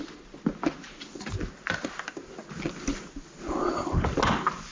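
Footsteps and small scattered knocks on slate rubble underfoot in a mine chamber, with a short scrape and then a louder knock about four and a half seconds in.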